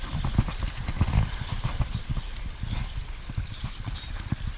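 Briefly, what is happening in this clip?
Close-up handling noise of an ultralight spinning reel being cranked while fighting a hooked fish: a dense, irregular run of clicks and knocks over a low rumble.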